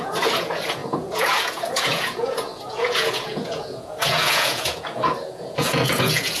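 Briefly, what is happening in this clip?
Supermarket background noise.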